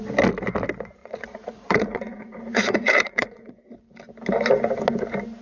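Handling noise from a rifle with a camera mounted on it: irregular clusters of clicks, knocks and rattles as the rifle and its gear are moved, over a steady low hum. No shot is fired.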